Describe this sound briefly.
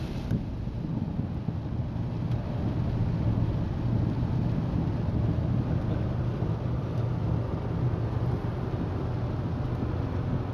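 Automatic car wash heard from inside the car's cabin: water jets spray hard onto the body and windscreen.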